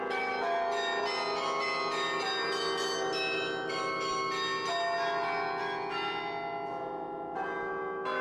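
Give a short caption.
Bronze bells of the Laura Spelman Rockefeller Memorial Carillon, struck from its baton keyboard.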